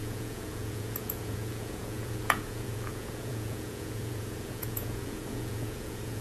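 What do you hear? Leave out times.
A few sharp computer mouse clicks, some in quick pairs, over a steady low electrical hum.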